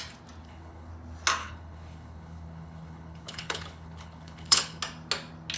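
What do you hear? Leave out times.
Scattered metallic clinks and knocks of hand tools and sockets against the ATV's steel front steering knuckle and ball-joint hardware.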